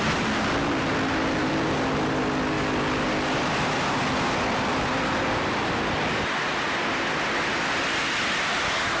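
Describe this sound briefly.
Road traffic: a motor vehicle's engine droning under loud, steady noise.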